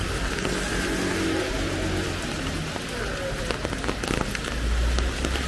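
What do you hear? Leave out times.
Street in heavy rain: a steady hiss of rain and wet traffic.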